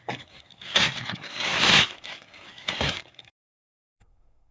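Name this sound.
plastic bag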